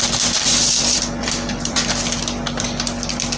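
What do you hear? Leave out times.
Paper pattern being handled and drawn on.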